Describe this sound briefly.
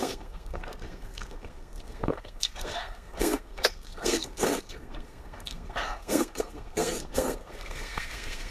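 Close-miked slurping and chewing of rice noodles in spicy broth: a run of short, wet slurps and mouth noises.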